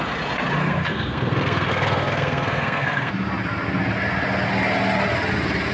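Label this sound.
vehicle engine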